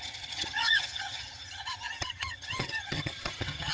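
Roller coaster riders shrieking in many short, arching whoops, with a few sharp clacks from the ride in the second half and a louder shriek at the very end.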